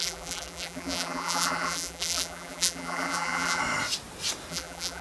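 Foam sponge brush wiping oil onto sanded wood: faint, scratchy rubbing strokes about a second long, three of them, with small ticks between.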